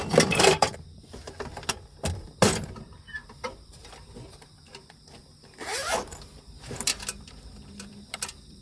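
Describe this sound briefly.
Small items being handled in a steel toolbox: a string of clicks, clinks and knocks from jars, wooden pepper mills and the box's metal lid and wire handles, with a couple of longer stretches of rustling and scraping. Under it runs a steady high insect drone.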